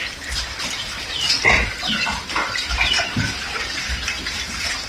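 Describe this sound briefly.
Young pigs feeding on water spinach: short grunts and munching sounds, irregular.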